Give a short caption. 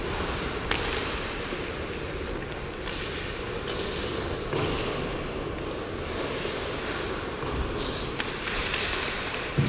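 Ice hockey play on the ice: skate blades scraping and carving.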